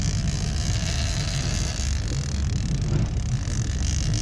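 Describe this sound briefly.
Steady low noise aboard a fishing boat: the boat's motor running and wind buffeting the action-camera microphone.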